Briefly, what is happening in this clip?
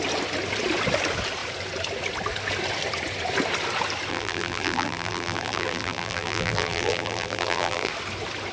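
Shallow creek water running over rocks, with hands splashing in it to clear leaves and debris from the water supply's intake.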